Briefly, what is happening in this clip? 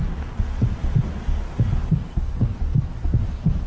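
Soundtrack tension effect.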